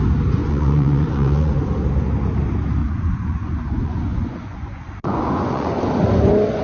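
Wind rushing over a phone's microphone with a low rumble of road traffic. It cuts out abruptly about four and a half seconds in, then carries on.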